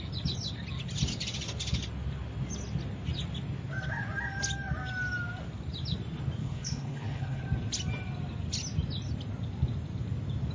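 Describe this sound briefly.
A caged sunbird giving short, sharp high chirps, scattered irregularly over the whole stretch. Beneath them run a steady high-pitched whine and a low hum.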